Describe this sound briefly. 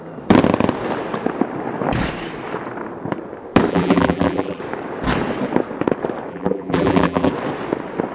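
Aerial fireworks bursting one after another.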